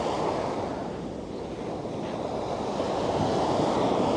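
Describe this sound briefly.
Sea surf washing in on the shore, a steady rush that swells and fades in three slow surges.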